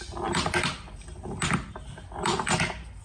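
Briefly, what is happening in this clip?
Parallel-shaft speed reducer turned by hand at its universal-joint input shaft: a long series of light metallic clacks as the meshed spur gears and the joint take up play, each ringing briefly.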